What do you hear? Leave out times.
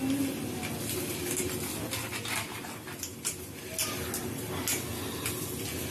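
A knife cutting a crisp paratha on a ceramic plate, the blade scraping and clicking against the plate.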